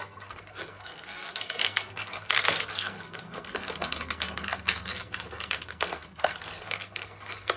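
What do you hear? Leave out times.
Close handling noises: packaging rustling and crinkling, with many small irregular clicks and knocks as things are moved about on a table.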